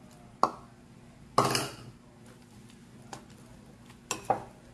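A metal fork clinking and knocking against a glass mixing bowl while flour, egg and water are stirred into batter: a few sharp clinks, with one louder, longer clatter about one and a half seconds in.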